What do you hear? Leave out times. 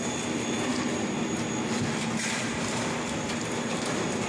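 Puff snack processing line machinery running: a steady mechanical drone with a constant hum.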